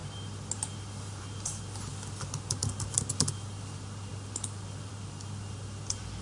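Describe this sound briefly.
Irregular clicking of a computer mouse and keyboard being worked.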